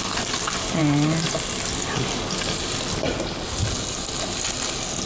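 A salmon fillet frying in melted butter in a small pan: a steady sizzle with a few faint clicks.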